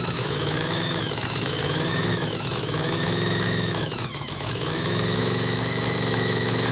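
Supercharged V8 drag-boat engine idling with a loping, surging idle: the revs sag and pick back up twice around the middle, with a high blower whine that rises and falls along with the engine.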